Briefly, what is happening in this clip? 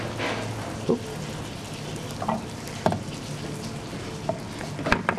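Cheese heating in a small metal dish over a burner, sizzling with scattered crackles as it melts.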